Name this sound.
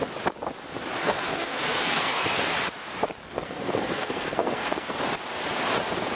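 sea waves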